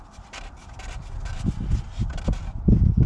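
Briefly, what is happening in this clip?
The plastic oil filter housing cap is threaded back onto the engine by hand.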